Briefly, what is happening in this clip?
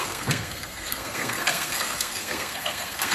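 Clicks, knocks and rattles as the 1970 MG Midget's bare body shell is turned on a rotisserie.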